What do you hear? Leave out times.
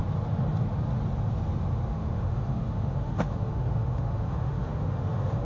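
Cabin sound of a Mercedes-Benz GLA 200's turbocharged four-cylinder petrol engine accelerating hard through the gears.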